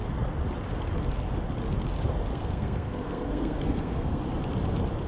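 Wind rushing over the microphone of a moving bicycle, a steady low rumbling noise with a few faint ticks.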